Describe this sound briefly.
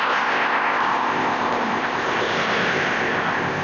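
Ice hockey rink noise during play.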